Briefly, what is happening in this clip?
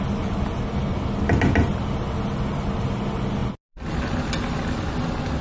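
Tomato sauce with chicken meatballs simmering faintly in a frying pan.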